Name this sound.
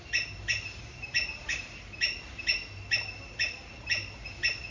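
animal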